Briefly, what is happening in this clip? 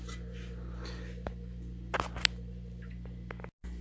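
A few light clicks and taps as the small ceramic microwave kiln is handled, over a steady low electrical hum.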